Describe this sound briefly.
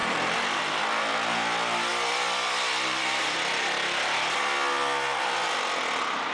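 A block-making machine running loudly, a steady, dense mechanical noise.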